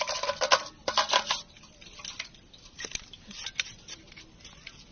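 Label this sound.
chainsaw parts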